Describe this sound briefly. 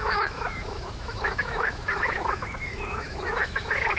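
A sequence of Mediterranean nature sounds. A steady, high, pulsing cricket trill comes first.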